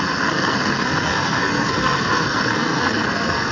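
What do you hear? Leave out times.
Handheld gas torch burning steadily, a continuous even rushing hiss from its flame heating a steel screwdriver shaft.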